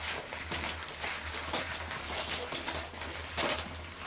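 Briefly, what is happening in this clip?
Cotton de Tulear dog and puppies shifting about on sheets of newspaper: the paper rustles and crinkles.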